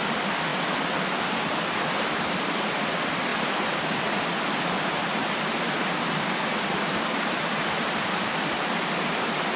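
Steady rushing of a woodland stream running through a gorge, an even hiss that does not change.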